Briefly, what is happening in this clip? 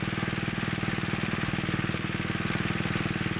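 Wisconsin ABS single-cylinder air-cooled engine running at a very slow, steady idle. The throttle is held down with a screwdriver because the governor will not let it idle that slow.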